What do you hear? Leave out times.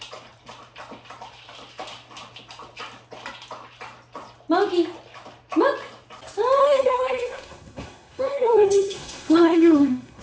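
Excited dog whining in greeting.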